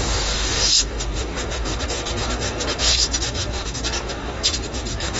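Airbrush spraying paint in short passes: a faint high hiss that cuts off about half a second in, then two brief puffs of spray later.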